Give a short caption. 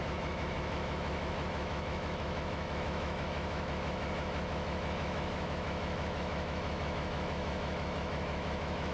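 Large marine diesel engines in a ferry's engine room running steadily at constant speed: a loud, even drone with a rapid, regular pulse of firing strokes.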